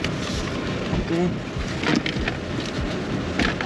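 Handling and rustling sounds as a pickup truck's center console lid is opened, with one sharp click about two seconds in, over a steady low rumbling noise.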